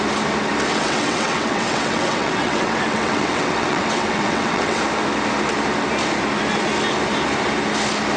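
Two high-pressure fire hose streams spraying against a suspended barrel, the water falling on pavement as a loud, steady rushing hiss with a low hum underneath.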